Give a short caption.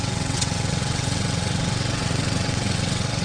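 Viking 21-inch petrol mulching lawn mower running steadily at full throttle while it is pushed through thick grass, with a few brief sharp clicks over the engine note.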